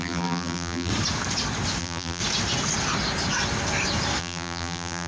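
Two dogs play-fighting, with a few short low growls in the first second and light scuffling.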